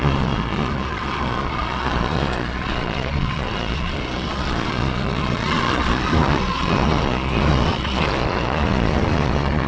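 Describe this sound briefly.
Off-road vehicle riding a dirt trail: a motor runs steadily under loud, even wind and trail noise on an action-camera microphone.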